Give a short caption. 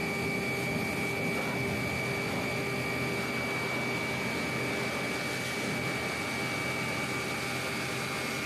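Schwing Stetter shotcrete spraying machine running as its robotic-arm nozzle sprays concrete onto a tunnel wall: a loud, steady hiss with a high, unchanging whine.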